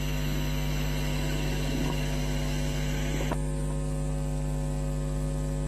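Steady low electrical mains hum, with a single click about three and a half seconds in.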